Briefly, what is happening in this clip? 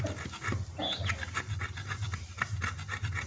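A broad steel blade cutting and shaving the point of a wooden spinning top against a wooden plank.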